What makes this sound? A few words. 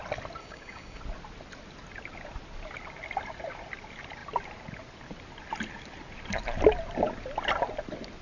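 water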